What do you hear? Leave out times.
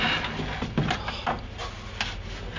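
Handling noise from a heavy benchtop logic analyzer being shifted on a table: scattered knocks and clicks with rubbing from its fabric cover as it is moved and turned round.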